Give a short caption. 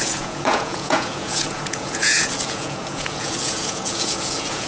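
Watercress dressed in vinaigrette being tossed by a hand in a plastic glove in a stainless steel bowl: wet leaves and glove rustling, with a few sharp knocks of the metal bowl.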